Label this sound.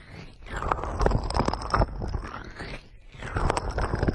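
microphone rubbing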